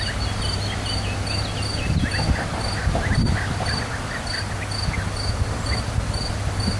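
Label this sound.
insect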